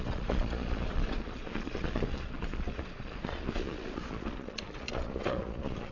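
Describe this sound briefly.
Mountain bike riding down a rough dirt trail: tyres rolling and crunching over the ground with frequent irregular knocks and rattles from the bike, over a steady low wind rumble.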